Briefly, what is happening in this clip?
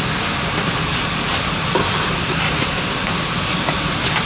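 Powered Baileigh bead roller running slowly and steadily, a low even motor hum as its tipping dies roll a joggle step around a corner in a 16-gauge aluminium panel, with a few faint ticks.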